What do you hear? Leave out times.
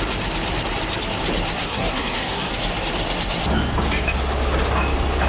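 Multi-spindle drilling machine running as it drills holes in cast aluminium motorcycle wheel hubs, with a steady mechanical whirr and rattle of metal parts.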